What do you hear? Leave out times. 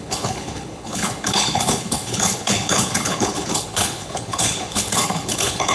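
Dishes and utensils clinking and knocking.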